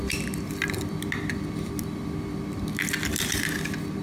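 A hen's egg being cracked by hand and opened into a small glass bowl: a few sharp clicks of shell early on, then a quick cluster of light clicks and clinks against the glass about three seconds in, over a steady low hum.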